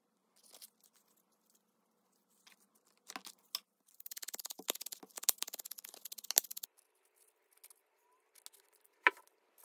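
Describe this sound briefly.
Paper being worked by hand.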